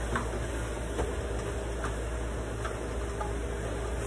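A spatula clicks lightly against a pan as chicken pieces are turned while they brown, about four taps in the first three seconds, over a steady low hiss.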